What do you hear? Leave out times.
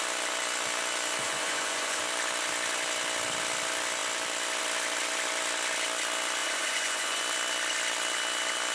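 Corded hammer drill with a carbide bit boring a hole into granite, running steadily without a break. The hole is for feathers and wedges to split the stone.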